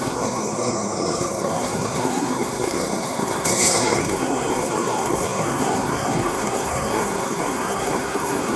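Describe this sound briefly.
Canister-top backpacking gas stove burning steadily, heating a pot of water to the boil.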